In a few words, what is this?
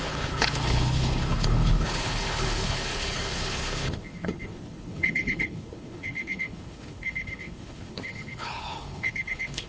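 car chime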